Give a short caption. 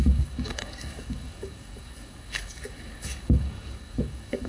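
Snap ring pliers and a steel snap ring clicking and tapping against a Denso clutchless A/C compressor's pulley as the ring is fitted into its groove over the pulley bearing. The light clicks are scattered.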